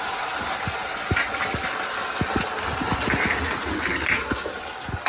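Eggs and onions sizzling in hot oil in a kadhai: a steady frying hiss dotted with small pops and clicks, with one sharper click about four seconds in.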